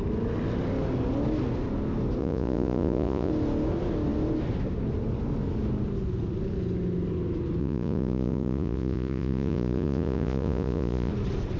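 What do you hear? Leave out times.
Dune buggy (sand rail) engine running under way, its pitch rising and falling again and again as the revs change over the dunes, over a steady rush of noise.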